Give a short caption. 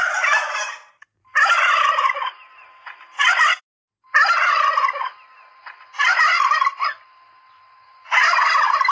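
Domestic turkeys gobbling.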